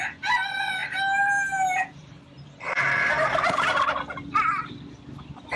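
A rooster crows once, ending in a long held note. Then a domestic turkey tom gobbles, a rough rattling call of about a second and a half, followed by two short clucks.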